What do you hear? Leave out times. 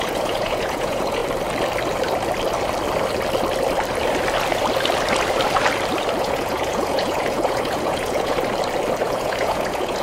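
Water running and trickling steadily into a bath, a continuous even flow.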